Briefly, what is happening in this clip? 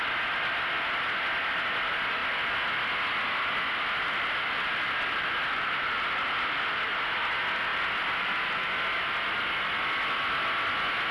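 Toyota GT86 driving at speed: steady wind and tyre noise rushing over a camera mounted low on the outside of the car. Beneath it, a faint engine note drifts slowly up and down with the revs.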